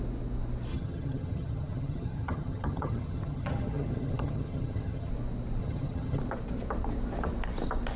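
Table tennis ball clicking: a few isolated clicks in the first half, then from about six seconds in a fast run of sharp clicks as the ball is struck by rackets and bounces on the table in a rally, over a steady low arena hum.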